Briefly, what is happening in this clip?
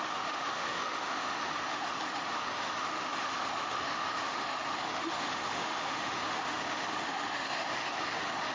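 Small electric mini sewing machine running steadily, its motor driving the needle up and down as it stitches through a thick terry towel.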